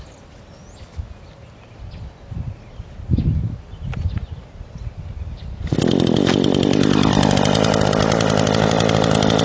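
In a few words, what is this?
chainsaw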